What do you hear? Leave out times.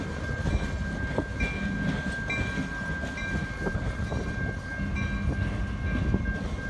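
A freight train led by a CN/GTW diesel locomotive passing through a grade crossing.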